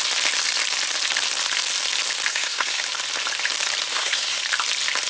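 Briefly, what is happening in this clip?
Crushed ginger sizzling and crackling in hot oil in a wok.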